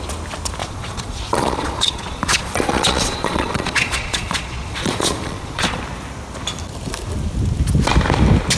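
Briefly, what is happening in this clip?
Tennis ball struck by rackets and bouncing on a hard court during a baseline rally.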